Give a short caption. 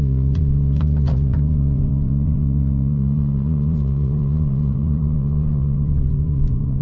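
A car driving, heard from inside the cabin: a steady low road and engine rumble.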